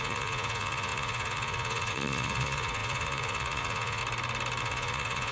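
Home-movie film projector running with a steady mechanical whir and hum.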